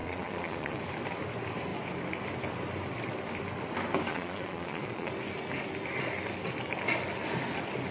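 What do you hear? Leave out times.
Thin fish curry simmering in an aluminium kadai: a steady bubbling hiss with a few faint clicks of a steel spatula.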